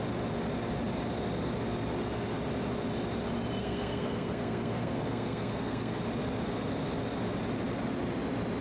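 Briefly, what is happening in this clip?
Resistor-controlled 113-series electric train pulling out from the platform, its traction motors and wheels running steadily as the cars pass.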